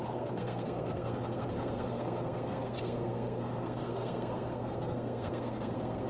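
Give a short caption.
A pen scratching across paper in many short repeated strokes while drawing a striped pattern, over a steady low hum.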